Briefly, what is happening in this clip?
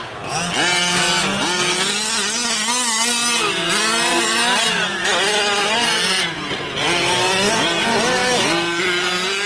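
Small two-stroke gas engines of several 1/5-scale RC trucks racing. The engines rev up and down constantly as the throttles open and close through corners and jumps, with several engines overlapping at different pitches.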